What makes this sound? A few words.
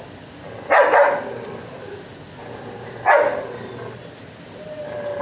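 dog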